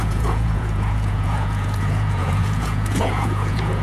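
Cane corso dogs running and lunging on bare dirt, paws padding and scuffing, over a steady low hum.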